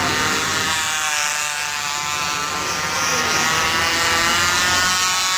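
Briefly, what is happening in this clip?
Radio-controlled model airplane's small engine buzzing at high revs as the plane flies overhead.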